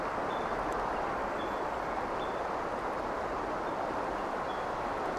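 Steady rush of a clear mountain river flowing over stones, with a small bird giving short, high chirps every half second or so.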